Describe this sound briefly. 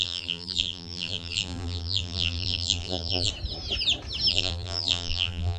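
Chicks peeping without pause.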